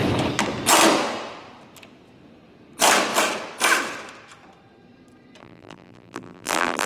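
Metal hand tools and engine parts knocking and clanking, in three quick groups of two or three sharp knocks, each ringing briefly.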